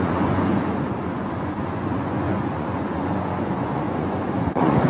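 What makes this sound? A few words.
traffic noise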